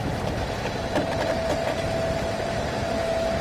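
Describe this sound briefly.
Fibreglass dinghy hull being winched up onto its trailer's rollers, creaking and grinding, with a few knocks.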